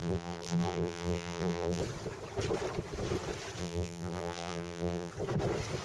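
Wind buffeting the microphone over open sea, with water splashing against the hull of a wooden Hankins lifeguard rowboat under way. Short louder knocks and splashes come about once a second.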